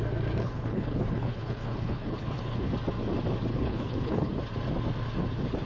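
Boat engine running steadily, a constant low hum, with wind rushing over the microphone.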